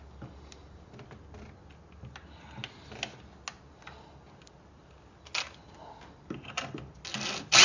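Scattered light clicks and taps of ring terminals and hardware being handled at a golf cart motor controller, with a short louder noisy sound near the end.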